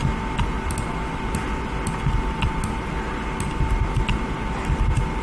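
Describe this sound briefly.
Computer keyboard being typed on: irregular clicks and soft knocks of keystrokes, over a faint steady hum.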